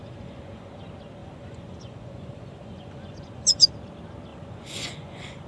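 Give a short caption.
Goldfinch calling.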